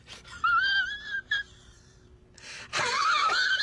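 A man's high-pitched, strained wail in two long, wavering cries, the second starting with a sharp click about three seconds in.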